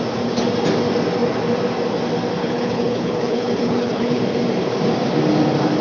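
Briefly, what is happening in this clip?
Steady mechanical drone with an even hum: an airport shuttle bus idling at its open door, engine and air conditioning running.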